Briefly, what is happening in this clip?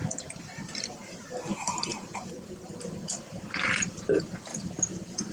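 Macaque biting and chewing corn kernels off a cob.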